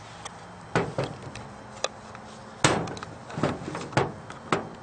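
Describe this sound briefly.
Irregular knocks and clicks of a blue plastic electrical box and its mounting nails being handled and set down on a hard tabletop, a dozen or more sharp taps.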